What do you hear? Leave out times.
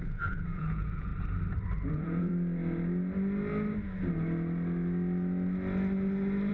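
Rally car engine driven hard, its pitch climbing and dropping again and again as it accelerates, changes gear and slows for corners, heard from a camera on the bonnet.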